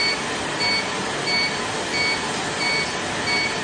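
Laser hair removal machine beeping in a steady rhythm, about three beeps every two seconds, each beep marking a laser pulse, over a steady rushing machine noise.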